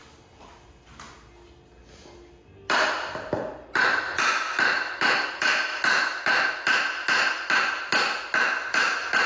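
Hammer blows on a block of wood held against a pulley on a Toyota 4A-GE engine, driving the pulley off in place of a puller. One blow about two and a half seconds in, then a steady run of about two or three blows a second, each with a short ring.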